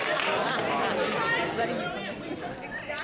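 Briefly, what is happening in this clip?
Audience chatter: many people talking at once in a large room.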